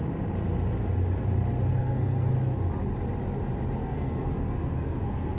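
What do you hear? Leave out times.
Mercedes-Benz Citaro bus's diesel engine running as the bus drives, heard from inside the passenger cabin. A whine rises and falls in pitch as the speed changes.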